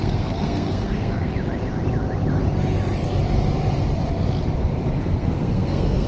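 Steady road-traffic noise from vehicles on a rain-soaked street, with a heavy low rumble under it. A brief, faint warbling tone wavers up and down about a second in. The sound cuts off suddenly near the end.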